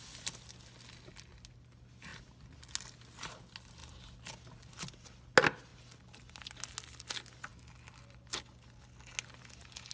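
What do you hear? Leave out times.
Hands squeezing and kneading a foam-bead slime, making scattered sticky crackles and pops as the beads and slime are pressed.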